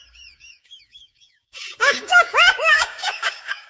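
A person laughing for about two seconds, starting about halfway through, the pitch rising in each short peal. Faint high warbling tones come before it.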